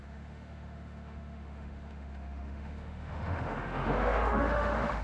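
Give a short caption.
Mahindra Scorpio SUV's diesel engine running at low speed as it crawls over a rough dirt and stone track, a steady low rumble.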